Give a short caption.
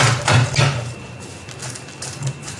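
Kitchen knife chopping kaffir lime leaves on a wooden cutting board.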